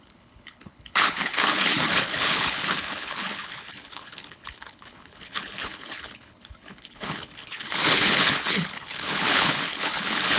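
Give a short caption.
Thin plastic vacuum storage bag crinkling and rustling as it is unsealed and the compressed plush toy inside expands and is pulled out.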